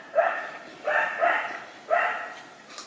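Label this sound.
dog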